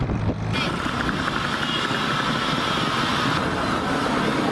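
Steady low engine drone from a moving car. Less than a second in, it changes abruptly to the noise of busy street traffic.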